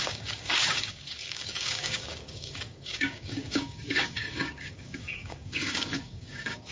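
Dry sticks and dry leaves being broken and handled by hand. A sharp crack comes about half a second in, followed by a run of smaller snaps and crackling rustles.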